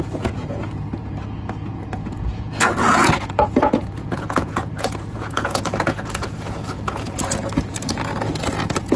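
A cardboard trading-card box is torn open with a noisy rip about two and a half seconds in. Then come crinkling and sharp clicks as the foil card packs inside are handled.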